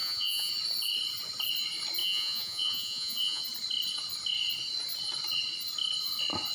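Night insect chorus: a steady high-pitched buzz with a chirp that repeats just under twice a second. One soft knock near the end.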